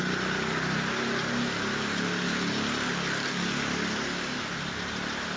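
A motor vehicle's engine running: a low, wavering hum that sets in just before and eases off near the end.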